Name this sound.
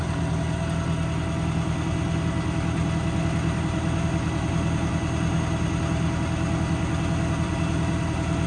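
air compressor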